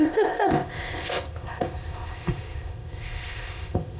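Ceramic Scentsy wax warmer and its lid being handled: two sharp, ringing clinks about a second in, half a second apart, then a few light knocks and a brief soft hiss.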